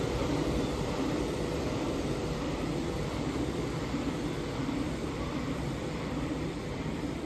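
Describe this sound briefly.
Circle sanding machine for metal discs running, with its conveyor: a loud, steady mechanical din with a faint hum.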